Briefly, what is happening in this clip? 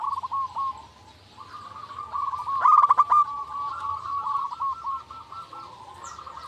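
Local zebra dove (perkutut) singing.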